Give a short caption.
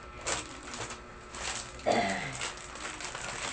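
Clear plastic packaging bags crinkling and rustling as plastic-wrapped slippers are handled and moved in and out of a cardboard box.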